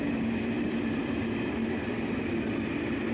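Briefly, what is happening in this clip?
Freight train of hopper wagons rolling past: steady rumble and clatter of wheels on the rails.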